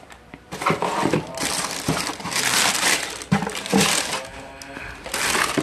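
Tissue paper crinkling and rustling as it is handled in a cardboard shoe box, in irregular bursts with a few soft knocks as a shoe is moved in and out.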